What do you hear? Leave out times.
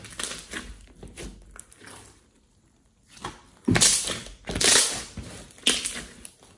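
Hands kneading, folding and pressing thick glossy slime on a tabletop.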